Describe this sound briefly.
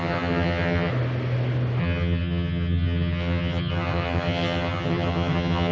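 Airbus A350-900's Rolls-Royce Trent XWB jet engines running at low power during pushback.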